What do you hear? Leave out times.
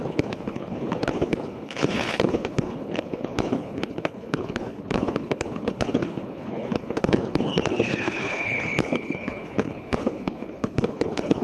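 1-inch, 250-shot consumer firework cake firing a continuous rapid barrage.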